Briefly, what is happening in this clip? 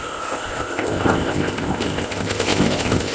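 Giant Trance E+ Pro 2 electric mountain bike riding over a rough dirt trail: steady tyre rumble and rattling over bumps and roots.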